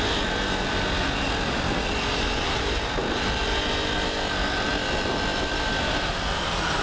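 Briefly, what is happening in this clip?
Wind rushing over a GoPro's microphone at road speed, with a KTM RC's single-cylinder engine running underneath, its pitch slowly rising and falling.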